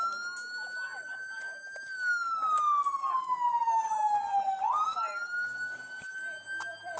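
Police vehicle siren on wail. Two slow up-and-down cycles of about five seconds each: the pitch jumps up quickly, climbs a little more, then falls slowly.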